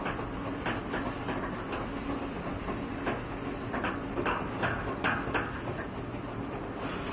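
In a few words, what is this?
factory machinery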